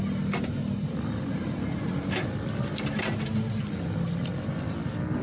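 A motor running steadily with a low hum, while four sharp knocks ring out over it. The hum drops away shortly before the end.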